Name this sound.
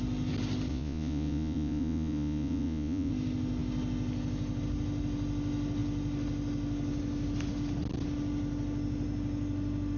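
bus engine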